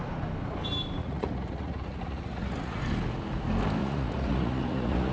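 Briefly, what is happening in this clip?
A motor vehicle running, with a heavy, steady low rumble of engine and road noise.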